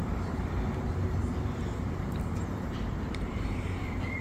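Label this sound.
motor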